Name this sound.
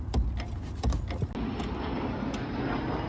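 clutch pedal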